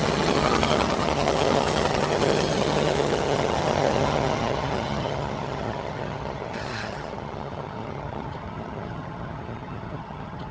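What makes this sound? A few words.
passenger train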